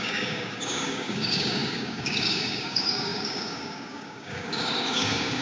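Live basketball play on a hardwood court: sneakers squeak again and again in short, high chirps as players cut and stop, over a ball bouncing and the din of the gym.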